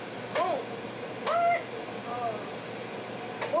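Three short vocal sounds from a child, each of the first two starting with a sharp click like a 'p', over a steady humming fan with a low tone.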